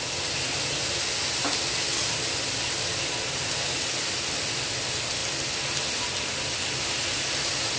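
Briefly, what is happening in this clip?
Steady frying hiss from a kadhai on a gas stove as chopped spring-onion greens are added to the hot pan, with a couple of faint light clicks.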